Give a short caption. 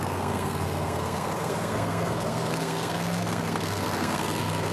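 Pro Mod Corvette drag car's race engine running at a steady idle, loud and even, with no big revs.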